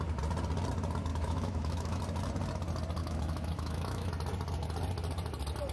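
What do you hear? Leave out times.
Drag race car's engine idling loudly and steadily through open exhaust headers, just after being started.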